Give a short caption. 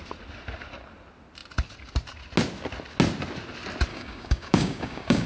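Aerial firework shells bursting in quick succession: a steady run of sharp bangs with crackling between them.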